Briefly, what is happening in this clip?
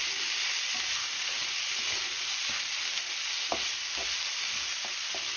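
Chopped cabbage, onion and green peas sizzling in oil in a nonstick frying pan.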